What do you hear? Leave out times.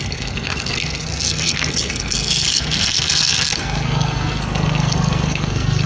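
Muddy floodwater draining down a cleared storm drain, swirling into the drain holes with a steady trickling pour. A few louder splashy surges come through.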